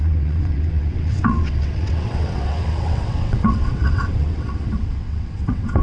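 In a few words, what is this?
car wheel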